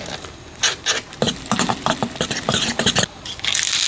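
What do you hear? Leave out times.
Soft food-prep sounds in a stainless steel bowl. First a run of light clicks and scrapes as the batter is mixed.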